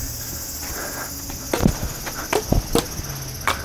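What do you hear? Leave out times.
Badminton rackets hitting a shuttlecock, a string of sharp taps.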